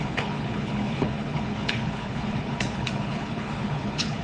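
A few light, scattered clicks and taps from a plastic creamer bottle and its screw cap being handled, over a steady low hum.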